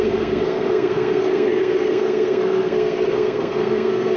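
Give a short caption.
John Deere 5100E tractor's diesel engine running steadily under load while pulling a John Deere 435 round baler along a hay windrow, a constant mechanical drone.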